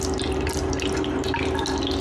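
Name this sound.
frying ghee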